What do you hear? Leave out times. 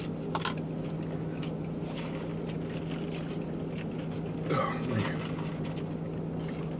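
Steady low hum inside a car's cabin, from the vehicle's running engine and fan, with a few small clicks and rustles scattered over it.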